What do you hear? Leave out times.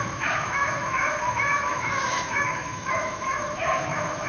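A pack of beagles baying as they run a rabbit's trail, several voices overlapping in a steady, unbroken chorus.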